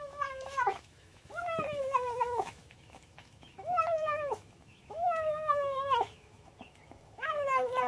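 A ginger cat giving drawn-out, wailing meows while it eats, five in a row about a second apart, each about a second long and dropping in pitch at the end.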